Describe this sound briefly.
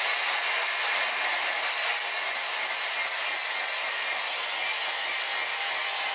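Electric power scraper running with a steady high-pitched motor whine over a hiss, its blade gouging glue grooves into the metal bottom of a milling-machine vise.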